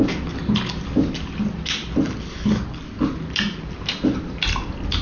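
People chewing food close to the microphone: wet smacking and crunching mouth sounds, irregular, about two or three a second.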